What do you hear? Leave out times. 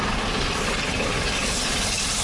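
LNER A4 Pacific steam locomotive 4492 (in reality 60019 Bittern) working a train under steam, with a steady exhaust beat.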